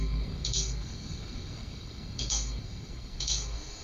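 Four single clicks of a computer mouse, the first two close together and the last two about a second apart, as the screen share of a presentation is set up.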